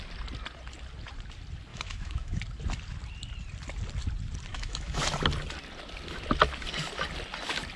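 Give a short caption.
Low wind rumble on the microphone and water against an inflatable float tube, with scattered small clicks and knocks from fishing tackle being handled.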